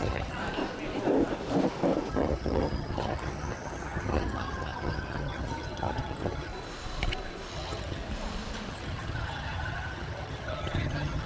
Sound effects > Human sounds and actions
20250326 PlOrfila Humans Traffic Commerce Chaotic Energetic
Chaotic, Commerce, Energetic, Humans, Traffic